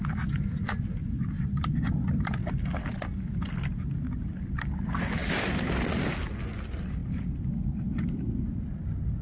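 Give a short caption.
A trail camera being handled and switched on: scattered small clicks of its case and buttons.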